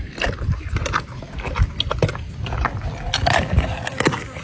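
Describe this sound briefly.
Jaguar biting and chewing raw chicken: irregular wet crunches and clicks.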